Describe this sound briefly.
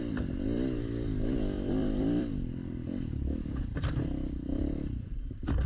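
Yamaha dirt bike engine revving up and down, its pitch rising and falling constantly as the rider works the throttle on a rough trail. A few sharp knocks come from the bike over the bumps.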